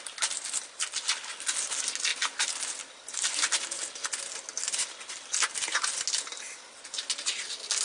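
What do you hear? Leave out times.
Blue painter's tape being peeled off the sides of a glued-up wooden box.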